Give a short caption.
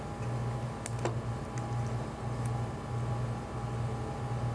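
Steady machine hum, like a room's air conditioning, with a low throb and a few fixed tones.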